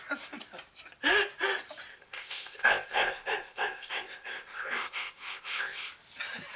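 Laughter in quick, breathy repeated bursts, with panting between them.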